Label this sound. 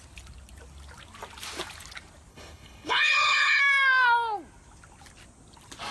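child voice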